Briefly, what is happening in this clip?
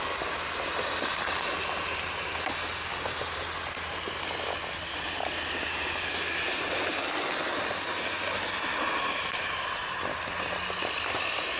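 Radio-controlled off-road buggy driving around, its motor whining and its tyres hissing on the court surface.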